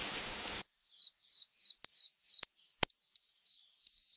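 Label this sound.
cricket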